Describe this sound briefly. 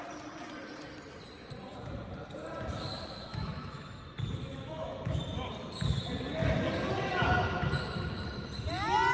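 A basketball bouncing on the sports-hall floor during play, with players shouting calls to each other, all echoing in a large hall.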